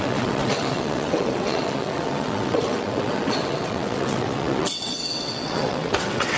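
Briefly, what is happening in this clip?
Automatic rectangular HVAC duct production line running: a steady mechanical din with a whine that starts and stops as the sheet metal is fed through, and occasional sharp metal clanks from the notching and cutting units.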